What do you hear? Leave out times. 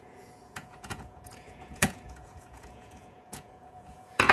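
Screwdriver clicking and scraping against the screws of a power supply's metal screw-terminal block as the terminals are undone.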